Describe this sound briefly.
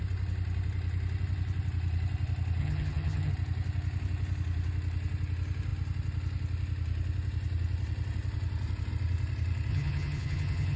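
BMW F 850 GS parallel-twin engine idling steadily.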